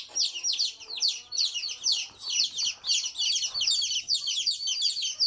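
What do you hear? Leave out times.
A brood of young native chicks peeping all together: many short, high-pitched cheeps overlapping in a dense, unbroken chorus.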